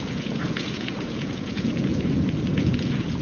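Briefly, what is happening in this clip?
Steady rain falling, a dense patter of drops.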